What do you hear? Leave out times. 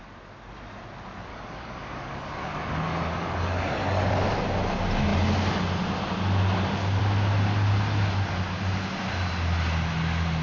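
Fire truck approaching.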